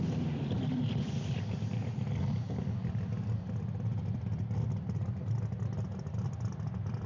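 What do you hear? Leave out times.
Turbocharged diesel engines of light super stock pulling tractors, held at high rpm as a loud steady drone.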